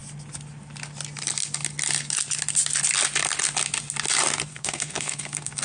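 A foil trading-card pack wrapper being torn open and crinkled by hand: dense crackling starts about a second in and stops shortly before the end.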